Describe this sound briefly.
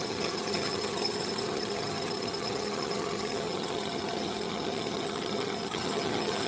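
Metal lathe running steadily while a tool cuts an aluminium tube to size.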